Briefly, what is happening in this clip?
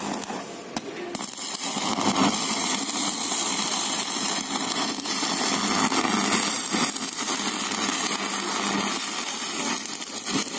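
Stick-welding arc from a Great Yuva 200-amp inverter welding machine crackling and sizzling steadily during a test weld after its IGBTs were replaced.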